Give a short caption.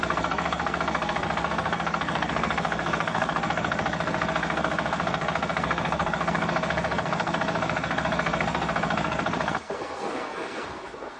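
A small boat's engine running steadily under way.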